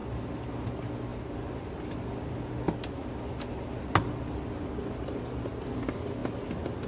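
Steady low hum with a few sharp clicks, the loudest about four seconds in.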